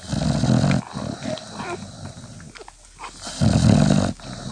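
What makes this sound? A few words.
dog snoring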